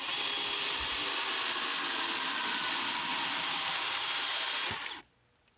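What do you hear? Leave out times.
DeWalt battery-powered chainsaw running at full speed, cutting into a log.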